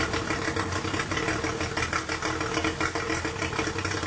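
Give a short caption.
Yamaha outboard motor running steadily at idle.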